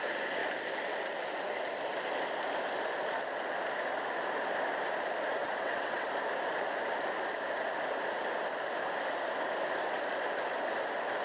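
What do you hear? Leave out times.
Steady downpour of rain falling on garden plants and paving, an even hiss that holds without a break.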